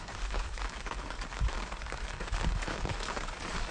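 Steady rain falling on a surface, with many separate drop impacts ticking through it. A few dull low thumps come in near the middle.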